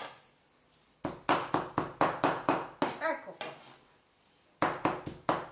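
Chef's knife chopping raw beef diaphragm for tartare on a wooden cutting board: quick knocks of the blade through the meat onto the wood, about five a second, in two runs with a pause between.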